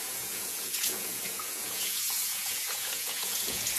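Kitchen tap running in a steady stream into a plastic basin of water in a stainless steel sink, as napa cabbage leaves are rinsed by hand under it, with small splashes.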